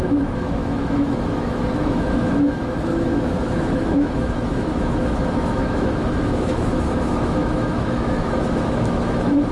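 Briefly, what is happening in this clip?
Inside a moving Metrolink commuter rail passenger car: steady running noise of the train at speed, with a constant hum and a few clicks from the wheels over the track.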